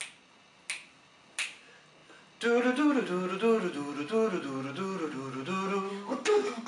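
Four evenly spaced finger snaps counting in, a little under a second apart. Then, about two and a half seconds in, several voices start singing wordless a cappella harmony over a low bass part.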